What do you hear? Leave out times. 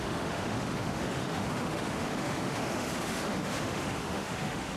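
Strong wind buffeting the microphone over choppy river water, with waves washing steadily.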